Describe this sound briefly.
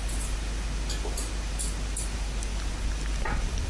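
Scattered light metallic clicks and scrapes from a hand-held garlic press as a knife scrapes crushed garlic out of it into a small bowl.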